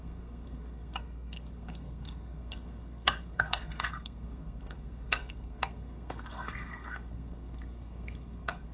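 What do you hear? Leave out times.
Wooden spoon stirring brown sugar into cooked black tapioca pearls in a glass bowl.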